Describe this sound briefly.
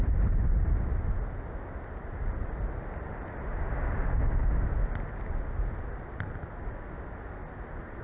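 Gusty wind buffeting the microphone.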